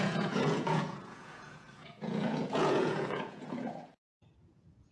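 Big cat roaring in two long, rough roars, the second of which cuts off abruptly about four seconds in.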